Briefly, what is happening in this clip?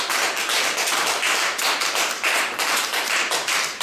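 A small audience applauding: a dense stream of separate hand claps.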